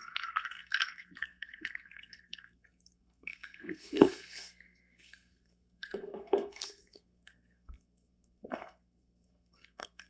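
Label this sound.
pouring drink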